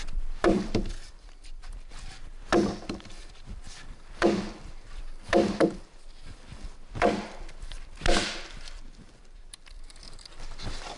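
A piece of green wood, sawn halfway through in the middle, being struck end-on against a log to split it along the saw cut: about eight sharp woody knocks at uneven intervals, two of them in quick succession.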